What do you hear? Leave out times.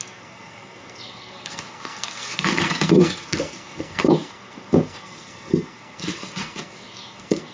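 A small paper envelope being crumpled and folded by hand on a tabletop.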